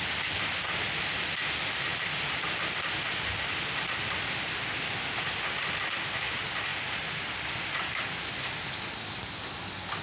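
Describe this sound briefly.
Heavy thunderstorm rain falling steadily.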